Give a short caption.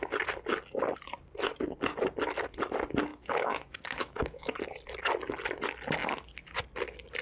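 Close-miked chewing of a mouthful of black bean noodles and green onion kimchi: wet, crunchy mouth sounds with quick clicks.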